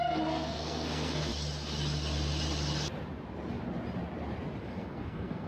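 A superfast express train hauled by a WAP-7 electric locomotive passing at speed: its coaches' wheels run loudly over the rails, with the tail end of the locomotive's horn in the first half-second. The rolling noise drops off sharply about two and a half seconds in.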